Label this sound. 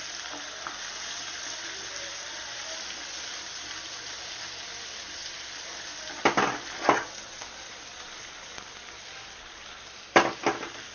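frying food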